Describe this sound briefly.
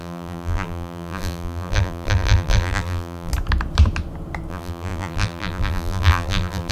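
Typing on a Vortex PC66 mechanical keyboard with lubed KTT Red Wine linear switches: a fast, continuous stream of deep, muted 'thock' keystrokes.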